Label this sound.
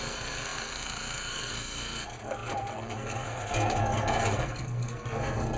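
disc sander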